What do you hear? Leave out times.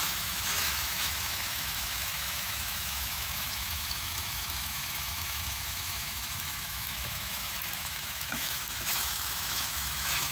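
Chicken drumsticks frying in oil in a non-stick skillet, sizzling steadily with fine crackles.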